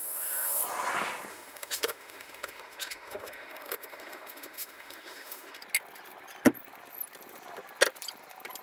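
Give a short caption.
Lumber being handled on a concrete floor: scattered knocks and clicks.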